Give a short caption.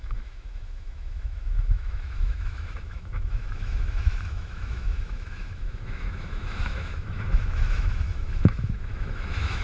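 Wind buffeting the microphone of a skier's action camera during a downhill run, with skis scraping and hissing over choppy snow.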